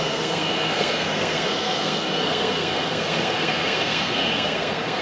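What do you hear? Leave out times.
Gulfstream G650ER business jet's Rolls-Royce BR725 turbofans.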